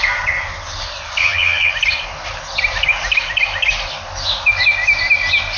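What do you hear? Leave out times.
Songbirds chirping and singing over a steady background hiss.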